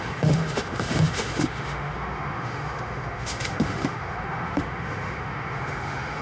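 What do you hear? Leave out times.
Steady low outdoor rumble with a few sharp knocks and clicks scattered through it.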